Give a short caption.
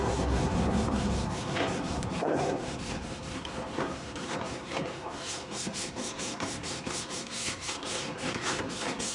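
150-grit sandpaper on a hand pad rubbed in quick back-and-forth strokes over a Chevy truck's painted front fender, scuffing the old clear coat so new paint will stick. A few sharper knocks stand out among the strokes.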